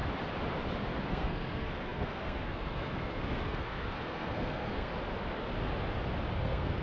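Wind rumbling on the microphone over the steady rush of ocean surf breaking along a beach.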